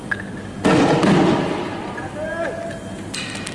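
A single loud explosive bang about half a second in, dying away over about a second, from a riot-control round going off in the street. A few faint shouts and sharp clicks follow.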